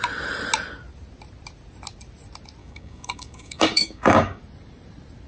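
Small metal-on-metal clicks and taps as a precision screwdriver is set to the pivot screw of a Spyderco Paramilitary 2 folding knife and the knife's parts are handled, with a cluster of three or four sharp, louder clicks about three and a half seconds in.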